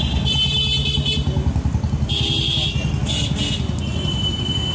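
Street traffic: an engine running close by with a steady low throb, and three short horn toots over it.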